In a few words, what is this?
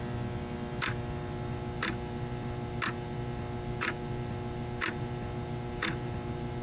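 wall clock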